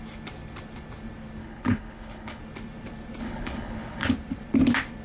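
Trading cards being handled over a table: light clicks and taps as cards are flipped through and set down on stacks. There is a sharper knock about one and a half seconds in and a cluster of louder taps about four and a half seconds in.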